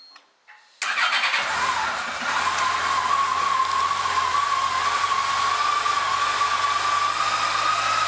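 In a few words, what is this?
motorcycle engine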